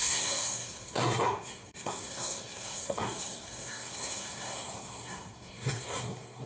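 Toasted sesame seeds poured and scraped with a silicone spatula from a frying pan into a stainless-steel food-processor bowl: a hiss of falling seeds over the first second, a sharp knock just after it, then a few lighter knocks and scrapes.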